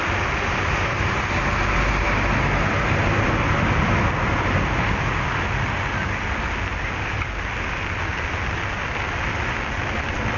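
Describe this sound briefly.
Steady rain falling, an even hiss.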